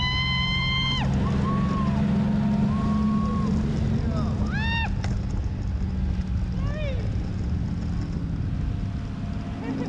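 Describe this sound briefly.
A parasail boat's engine runs steadily.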